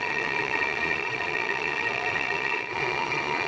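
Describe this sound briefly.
Metal lathe running with its large four-jaw chuck spinning while a turning tool cuts a cast-iron sleeve.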